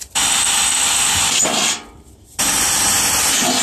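Cordless drill boring small holes through the thin metal bottom of a tin can, in two runs of about a second and a half each with a short pause between, each growing briefly louder near its end.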